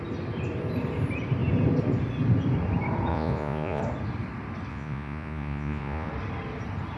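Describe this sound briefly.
Outdoor ambience.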